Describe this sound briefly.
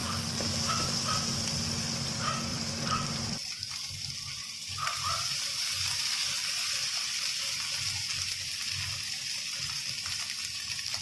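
Sliced green chilies, onion and garlic sizzling in oil in a nonstick wok, with frequent light scrapes and taps of a plastic spatula against the pan over a steady low hum.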